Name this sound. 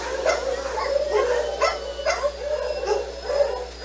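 dog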